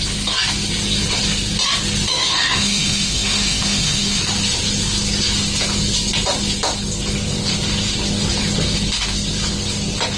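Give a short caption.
Beef sizzling in a hot wok while a spatula scrapes and clacks against the pan as it is stir-fried.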